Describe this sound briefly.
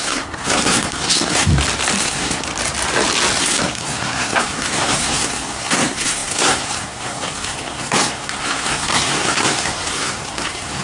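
Plastic courier mailer bag and bubble wrap being torn open and unwrapped by hand: continuous irregular crinkling and rustling of plastic, with sharper crackles and tearing.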